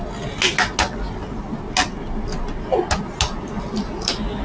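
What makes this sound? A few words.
hand tool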